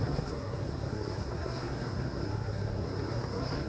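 Steady in-cabin noise of a car driving on a snow-covered road: a low engine and drivetrain drone under the hiss of the tyres.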